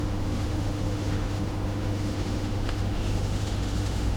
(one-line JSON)
{"title": "Poznan outskirts, Morasko Campus area - plastic strap", "date": "2013-04-14 11:20:00", "description": "a loose strp of plastic tape jigling in the air, buzz of power transformer in the backgroud, voices of the sunday strollers", "latitude": "52.47", "longitude": "16.92", "altitude": "93", "timezone": "Europe/Warsaw"}